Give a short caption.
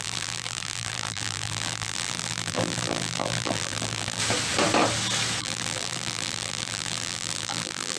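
Saltfish being stirred into onions and carrots frying in a granite-coated non-stick frying pan: a steady sizzle.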